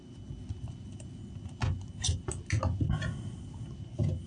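Handling noise from a loose laptop LCD panel: a quick run of sharp clicks and light knocks about two seconds in, and one more knock near the end, as the panel is connected and set upright on the laptop base.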